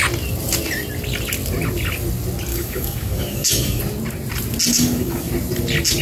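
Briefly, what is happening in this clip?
Wild birds chirping in a garden.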